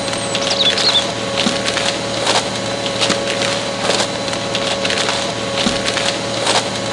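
Small electric motor of a toy drilling vehicle running steadily as its cone-shaped screw drill bit turns into sand. A steady hum is broken by a sharp click or crackle about every second.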